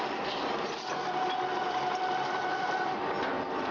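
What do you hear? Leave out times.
Radiator recycling machine running, a dense mechanical clatter of many small knocks with a steady whine underneath.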